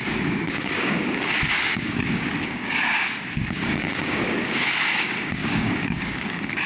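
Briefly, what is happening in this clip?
Aerial firework shells bursting.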